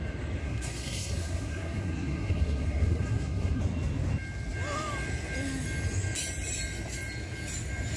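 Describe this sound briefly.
CN double-stack container freight train passing at close range: a steady low rumble of wheels on rail, with several short high-pitched wheel squeals and screeches along the way.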